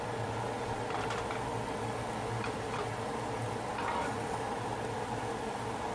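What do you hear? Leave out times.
Steady hiss and hum of an omelette cooking in a metal pan on a gas burner, with a few light metal clicks from the pan being handled.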